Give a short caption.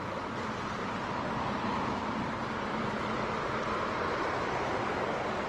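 Highway traffic crossing a bridge over the river, tyres and engines running steadily over the rush of the rapids.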